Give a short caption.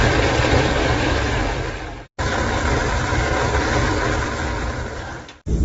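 Meat and corn frying in a skillet.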